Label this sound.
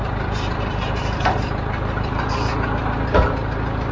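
crane engine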